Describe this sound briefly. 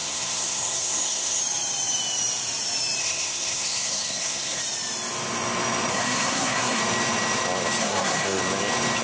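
Bryant 100,000 rpm high-speed spindle running on a test bench during its final run-off test.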